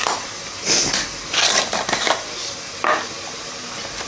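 Plastic spice shaker jar being opened and handled: its screw lid twisted off with a few sharp plastic clicks, and short rustling shakes of the powder inside.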